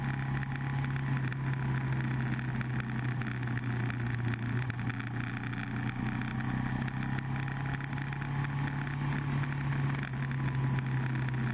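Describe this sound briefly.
Motorcycle engine running at road speed with a steady rush of wind and road noise.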